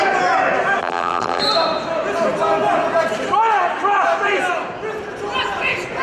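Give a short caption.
Spectators and coaches shouting in a reverberant gym, several voices overlapping, with a few dull thumps.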